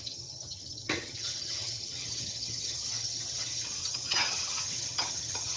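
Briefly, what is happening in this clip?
Butter melting and sizzling in a non-stick frying pan, with a steady high hiss. A wooden spatula stirs it, scraping the pan and knocking against it several times.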